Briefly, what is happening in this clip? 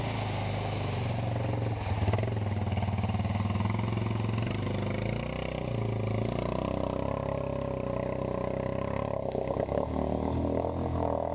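ATV engine running through deep river water, its pitch rising and falling as the throttle is worked, with water splashing and churning around the wheels.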